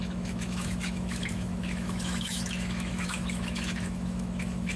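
Water dripping and splashing lightly in a bowl as rice cakes are lifted out of it by hand: many small irregular drips. A steady low hum runs underneath.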